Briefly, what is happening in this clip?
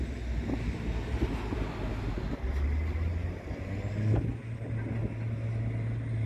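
A steady low engine hum over a rush of background noise.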